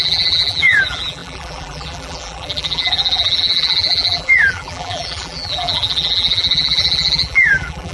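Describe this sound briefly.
A sirtu, the yellow iora kept as a songbird in Indonesia, singing its repeated phrase.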